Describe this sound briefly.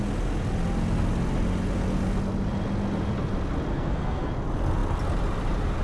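Car driving in city traffic: a steady low engine and road rumble.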